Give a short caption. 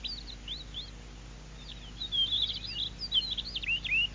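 Birds chirping in two bouts of quick, high twittering calls.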